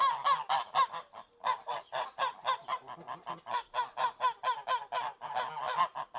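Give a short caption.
A loud, rapid run of waterfowl honking in several bursts, after a stretch of low steady outdoor background hiss.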